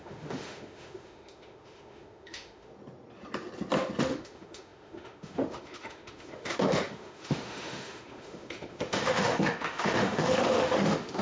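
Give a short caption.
A cardboard box being opened and handled: scattered knocks and scrapes.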